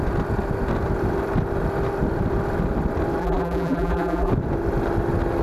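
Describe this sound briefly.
Yamaha DragStar Classic V-twin cruiser being ridden at steady road speed, its engine running under light, even throttle, with heavy wind rushing over the action camera's microphone.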